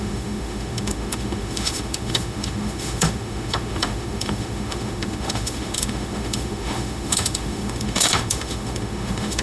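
Scattered small clicks and taps of screws and 3D-printed plastic parts being handled and fitted together while a frame is screwed up by hand. There is a sharper click about three seconds in and a louder short clatter near the end.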